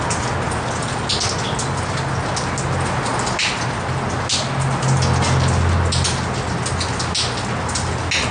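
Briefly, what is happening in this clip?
Steady rain hissing.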